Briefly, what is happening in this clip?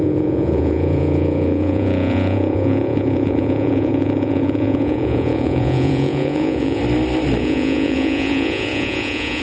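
Drag race car's engine running throughout, heard from the hood.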